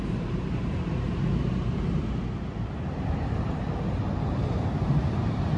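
Steady outdoor ambience: a low rumble with an even hiss over it, without distinct events.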